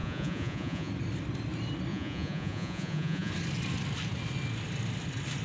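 Steady low rumble of background noise, with a few faint short high chirps near the middle.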